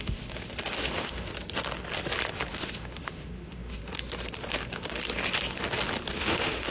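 Plastic poly mailer bag crinkling and rustling as it is cut open with scissors and handled, then the clear plastic bag around a doll wig, with many small crackles throughout.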